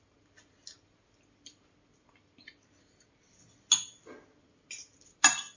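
Metal spoon and fork tapping and scraping against a ceramic plate and foil: a few light taps, then three sharper clinks from about four seconds in.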